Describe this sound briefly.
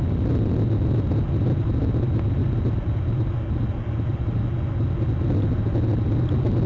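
Rain on an outdoor webcam's microphone, heard as a loud, steady low rumbling noise that does not let up.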